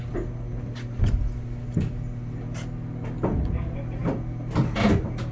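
Inside a Hakodate City Tram 3000-series car halted at a stop: a steady low hum from the standing tram's equipment, with irregular sharp clicks and knocks scattered over it, thickest about five seconds in.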